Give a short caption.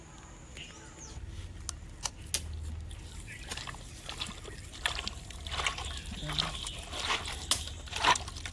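Birds chirping over a faint steady hum.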